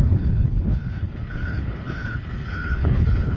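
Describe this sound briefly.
Paragliding variometer beeping in quick repeated pips.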